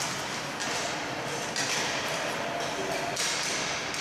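Boot hockey play on an indoor ice rink: a few sharp stick knocks on the ice, about a second apart, over a steady echoing hall noise with faint voices.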